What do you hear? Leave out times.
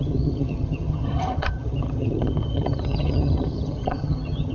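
Outdoor ambience: small birds chirping in the background over a low rumble, with a few sharp clicks.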